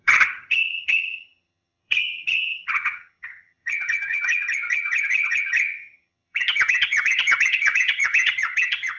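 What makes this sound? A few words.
bulbul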